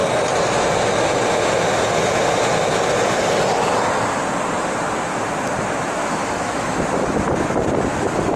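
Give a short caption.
Steady rushing noise inside a car cabin.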